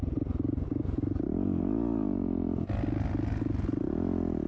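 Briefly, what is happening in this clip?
Turbocharged Yamaha YZ450F single-cylinder four-stroke dirt bike engine being ridden hard, its revs climbing and dropping back again and again with the throttle.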